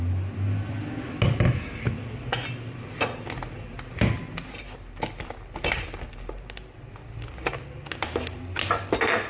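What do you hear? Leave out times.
Metal spoon stirring flour and a wet milk-and-yogurt mixture into dough in a stainless steel bowl, clinking and scraping against the bowl's side in irregular knocks.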